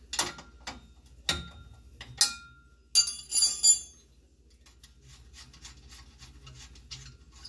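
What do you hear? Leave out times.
Ratcheting wrench clicking in short bursts, over and over, as a bolt is worked back and forth.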